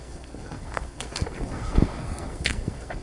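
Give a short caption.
A person biting into and chewing a toasted bacon and tomato sandwich: crisp crunches and small mouth clicks.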